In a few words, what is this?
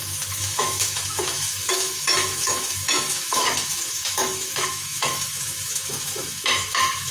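frying pan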